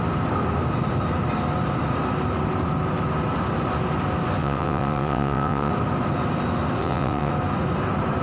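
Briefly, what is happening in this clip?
Offshore vessel's engines and machinery running in a steady drone with faint constant whining tones, mixed with the rush of heavy seas breaking around the stern and wind on the microphone.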